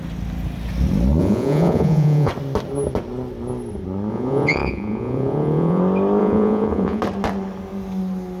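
High-performance car engine revving up three times, the pitch climbing steeply on each pull and falling back between them, then running on at a steady pitch. Sharp cracks sound between the pulls and again near the end.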